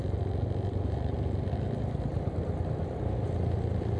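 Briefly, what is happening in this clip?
Wind buffeting the microphone over the steady low hum of an automatic scooter being ridden along.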